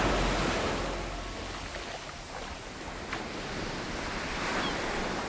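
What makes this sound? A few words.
ocean surf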